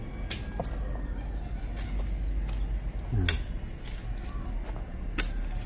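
Three sharp clicks or knocks, a few seconds apart, over a faint steady background.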